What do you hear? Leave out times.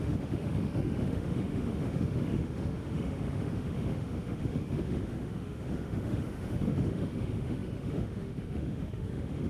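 Wind buffeting the microphone of a camera on a moving Honda Dio scooter.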